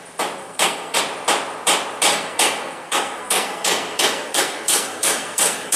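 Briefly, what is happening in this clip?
Hammer driving nails overhead into a fascia board.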